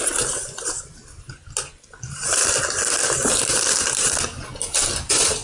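A plastic bag crinkling and rustling as it is handled. It eases off for about a second partway through, with one click, then starts again, with a few sharper clicks near the end.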